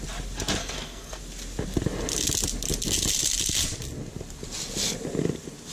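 Rustle of dry spaghetti being drawn out of its cardboard box, then a dense burst of sharp crackling cracks about two seconds in as the bundle of dry spaghetti is snapped in half by hand.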